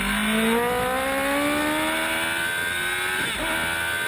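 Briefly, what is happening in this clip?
Sport motorcycle engine at track speed, heard from on the bike. Its pitch climbs as it accelerates through the gears, dips briefly at a couple of shifts, falls away as it slows for corners and climbs again, with wind rush underneath.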